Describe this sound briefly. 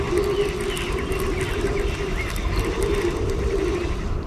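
Lakeshore wildlife.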